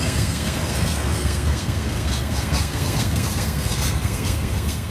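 Double-stack intermodal well cars of a freight train rolling past slowly: a steady low rumble of steel wheels on the rails, with scattered clicks and knocks from the wheels and cars.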